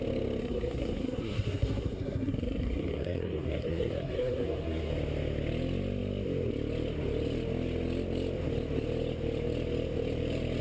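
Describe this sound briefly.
ATV engine running hard, its pitch rising and falling again and again as the throttle is opened and eased off, over a steady low rumble.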